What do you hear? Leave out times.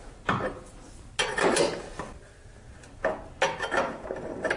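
A metal wrench clinking and scraping against a motorcycle's rear axle nut and chain adjuster hardware as it is fitted and worked, in several short bursts of metallic clatter with pauses between.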